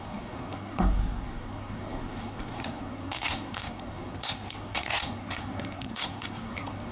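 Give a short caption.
Shutter releases of a Leica MP and a Voigtländer R3M rangefinder fired in turn.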